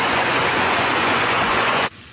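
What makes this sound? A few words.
stream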